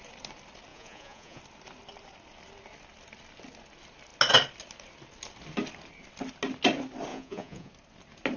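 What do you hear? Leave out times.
Wooden spatula stirring thick gravy in a metal non-stick kadai, with irregular knocks and clatters against the pan and quiet stretches between.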